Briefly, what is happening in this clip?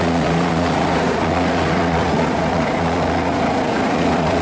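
Turbine helicopter of the Bell 206 type running steadily on the ground with its rotor turning: a constant engine whine over the rotor noise.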